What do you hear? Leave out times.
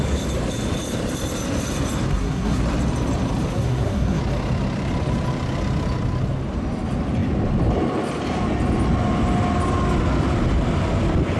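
Street traffic with trams running on street track: a steady mix of road-vehicle and tram running noise.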